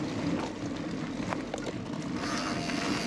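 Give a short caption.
Riding noise from a full-suspension cross-country mountain bike on a dirt trail: a steady rush of tyres and wind on the microphone, with scattered short clicks and rattles from the bike.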